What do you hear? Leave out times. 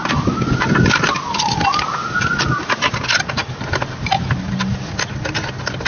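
Light metallic clicks and scrapes of needle-nose pliers working a spring off the rear parking-brake shoes of a Chevy Equinox.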